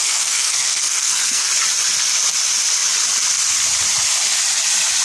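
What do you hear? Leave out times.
A thin waterfall splashing steadily down a rock face onto stones and a shallow pool, an even, high-pitched hiss.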